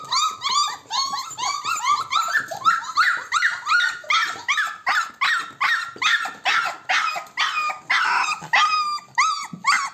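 Four-week-old Weimaraner puppies whining and crying: a steady run of short, high, arching cries, about two or three a second.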